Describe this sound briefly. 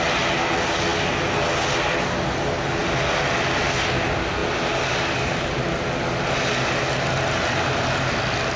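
Aircraft engines running steadily: a loud, constant drone with a hum of several steady tones that holds without a break.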